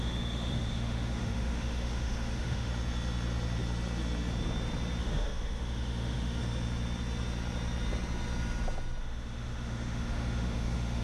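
Electric fishing reel winding in line under load, its motor giving a steady high whine, over the steady low engine hum of the boat.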